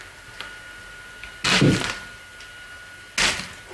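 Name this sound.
cat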